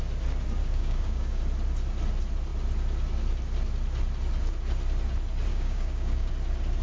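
A city bus idling at the curb, a steady low engine drone, with rain hissing on the wet street.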